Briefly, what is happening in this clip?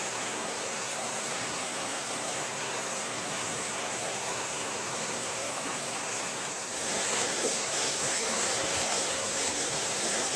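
Floodwater rushing in a steady, even roar.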